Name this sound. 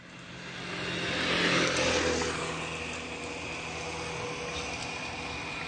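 vehicle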